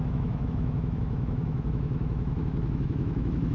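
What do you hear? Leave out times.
BMW R1250GS boxer-twin engine running at low speed through an SC-Project SC1-R GT exhaust, steady throughout.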